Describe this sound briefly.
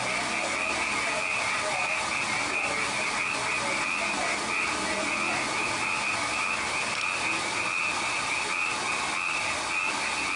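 A chorus of frogs croaking at night.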